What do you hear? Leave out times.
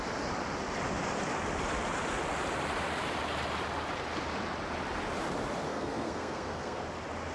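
Sea surf: small waves breaking and washing up the shore.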